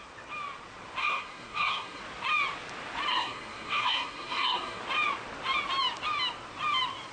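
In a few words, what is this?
bird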